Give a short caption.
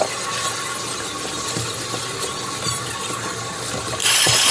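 Hands pressing and rubbing craft foam sheets, with small rustles and clicks.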